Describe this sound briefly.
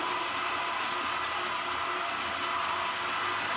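Cosmetic mixer tank running: its electric gear motors drive the agitator churning thick white cream, a steady machine whir with a few fixed tones.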